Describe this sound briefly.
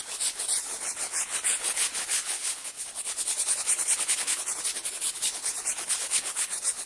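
Handheld scrub brush scrubbing a wet, soapy carpet in quick repeated back-and-forth strokes.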